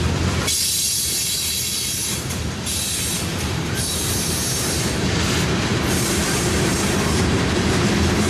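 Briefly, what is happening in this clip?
Freight cars of a mixed train rolling past close by: steady rumble and clatter of steel wheels on the rails.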